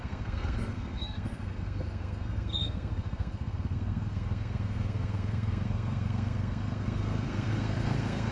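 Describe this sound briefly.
Dual-sport motorcycle engine running steadily while riding a gravel track.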